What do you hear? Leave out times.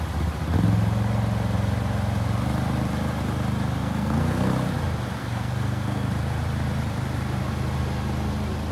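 ATV engine running as the quad drives through deep floodwater, with the rush of its wake.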